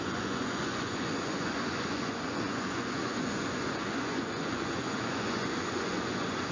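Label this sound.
jet engine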